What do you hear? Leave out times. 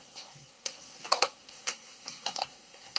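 Scattered light clicks and taps of a USB cable being handled and plugged into a port, with cables knocking against the equipment.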